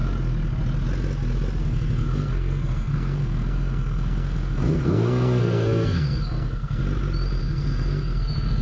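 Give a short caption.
Kawasaki ZX-10R's inline-four engine idling steadily.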